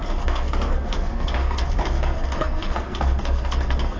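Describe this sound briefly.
Rapid, irregular clicking and scraping of a utensil against a metal bowl as a thick, lump-free batter of gram flour (besan) and yogurt is beaten by hand, with no water added. A steady low hum runs underneath.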